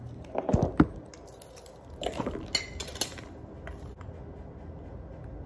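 Glass jar candle knocking and clinking as it is picked up and handled: a few sharp knocks about a second in, then a cluster of clinks and clicks between about two and three seconds in.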